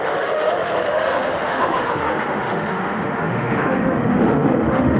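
An F-16 fighter jet's engine in flight: a loud, continuous jet roar with a ragged crackle in it that thins out after about three seconds.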